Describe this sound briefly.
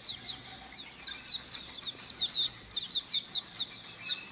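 A flock of caged white-eyes (pleci) chirping together in full voice.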